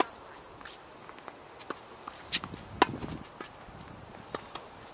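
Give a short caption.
Tennis rally: sharp pops of the ball off racquet strings and off the hard court, several spaced out.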